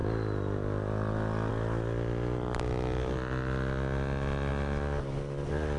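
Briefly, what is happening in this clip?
Yamaha MT-15's single-cylinder engine heard from on board while riding. Its pitch rises and falls with the throttle.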